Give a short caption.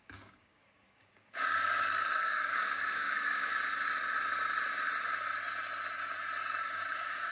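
Electric espresso grinder grinding coffee beans into a portafilter.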